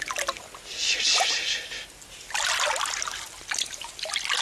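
Water splashing and trickling in a shallow rock pool as live fish move and thrash in it, in about four short bursts spread over a few seconds.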